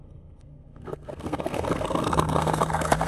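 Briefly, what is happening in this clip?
Car engine running at low speed as the tyre rolls slowly over objects.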